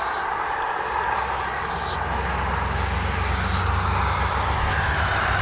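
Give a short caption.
Aerosol spray paint can hissing in four short bursts while a graffiti outline is sprayed, over a steady low rumble.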